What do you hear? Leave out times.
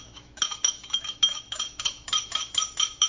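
Wire whisk beating against glass bowls in rapid clinking strokes.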